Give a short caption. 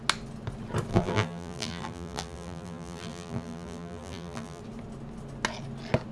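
Scattered clicks and clatter of utensils on a crepe stall's metal tray and topping containers as a crepe is filled and topped, over a steady low hum of equipment.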